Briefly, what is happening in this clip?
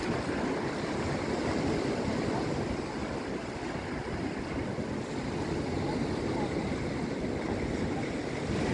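Sea waves washing against the shore, with wind blowing on the microphone.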